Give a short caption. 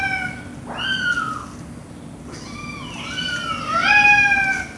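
Kittens meowing over and over.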